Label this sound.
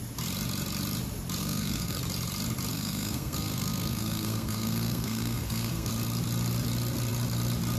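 tractor engine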